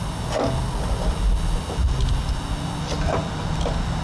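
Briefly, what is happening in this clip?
Scattered metal clicks and light knocks from a fuel pump hanger assembly, its metal tubes and sending unit, being worked down into a fuel tank opening by hand.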